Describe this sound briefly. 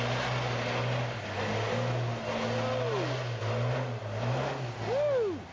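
Diesel engine of a MAN race truck held at high revs during a burnout, the revs surging and dropping back over and over as the rear tyres spin and smoke with a steady hiss.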